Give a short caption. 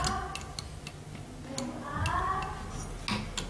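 Light, irregular ticks and clicks of a screwdriver and fingers working at an STR regulator IC on its aluminium heatsink, on a CRT TV's power supply board, as the part is unscrewed for removal.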